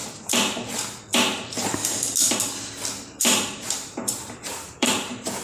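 Hands kneading soft wheat-flour dough with ghee in a steel plate: sharp knocks of the plate about once a second with a short ring after each, and bangles on the wrist clinking with each push.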